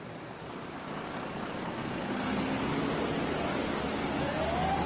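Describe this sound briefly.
Vehicle engine and street noise.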